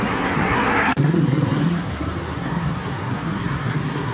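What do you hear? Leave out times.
Street ambience: road traffic with an engine hum, changing abruptly several times.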